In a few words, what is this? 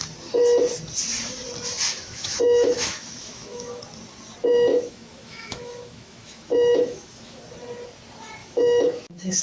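patient monitor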